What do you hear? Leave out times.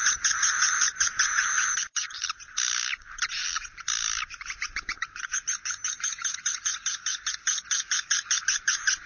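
Recorded swiftlet calls played as a roosting lure ('suara inap').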